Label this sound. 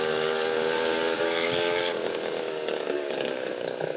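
motorcycle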